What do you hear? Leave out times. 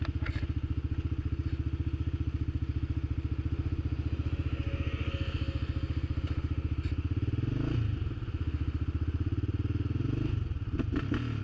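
Yamaha Raptor 700R quad's single-cylinder four-stroke engine running on the move through its freshly repaired exhaust.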